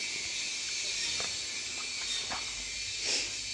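Steady high hiss of background noise, with a few faint soft knocks and a brief rustle about three seconds in.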